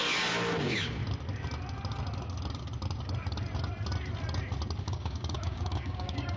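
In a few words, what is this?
race car engine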